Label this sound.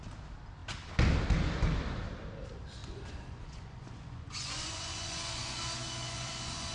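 screw gun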